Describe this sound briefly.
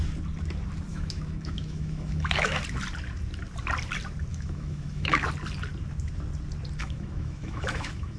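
Double-bladed kayak paddle dipping into calm water.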